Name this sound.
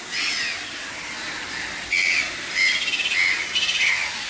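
bird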